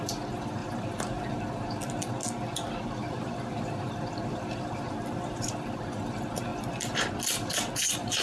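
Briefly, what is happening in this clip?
Close-up eating sounds of steamed blue crab: scattered cracks and clicks as the shell is picked apart, with wet sucking and lip smacking as meat is pulled from the shell and fingers.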